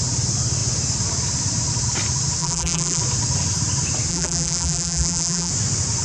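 Steady high-pitched drone of insects, with a steady low rumble underneath and a few faint clicks about two and a half seconds in.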